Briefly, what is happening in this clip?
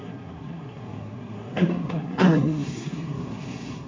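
Semi-trailer landing gear being cranked up.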